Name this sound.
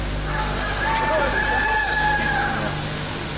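insect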